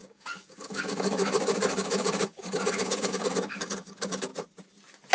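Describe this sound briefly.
A homemade wood lathe driven by a washing-machine motor spins down.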